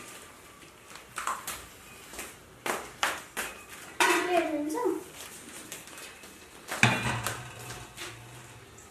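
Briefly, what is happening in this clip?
A knife and utensils knocking and clinking on a cutting board as grilled chicken is cut up, irregular sharp clicks and knocks throughout, with short bits of talk in between.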